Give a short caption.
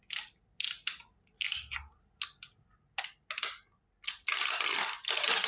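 Crinkling and crackling of plastic as acrylic standee pieces are pressed out of their acrylic sheet and handled. The sound comes as many short crackles.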